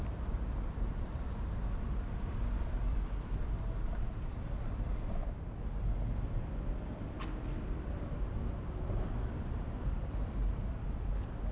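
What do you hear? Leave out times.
Wind rumbling on the microphone during a bicycle ride, with street traffic noise and a few faint clicks.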